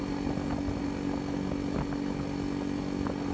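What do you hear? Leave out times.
Yezdi motorcycle's engine running steadily at cruising speed on the highway, with wind buffeting the handlebar-mounted microphone.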